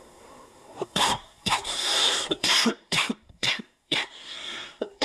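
A man coughing in a run of about seven sharp coughs starting about half a second in, with rasping breaths between them, after inhaling vapor from a disposable vape pen.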